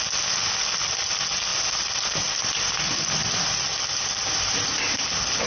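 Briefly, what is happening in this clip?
Chopped ginger sizzling in hot oil in a non-stick kadai along with green chillies, dried red chillies and curry leaves.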